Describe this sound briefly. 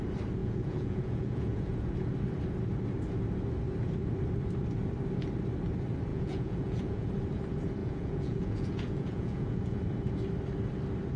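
Airbus A320 cabin noise during taxi: the jet engines' steady hum over a low rumble, heard from inside the cabin, with a few faint ticks.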